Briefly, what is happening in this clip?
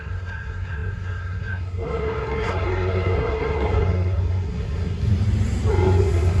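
Amtrak passenger train's horn sounding its grade-crossing warning as the train approaches.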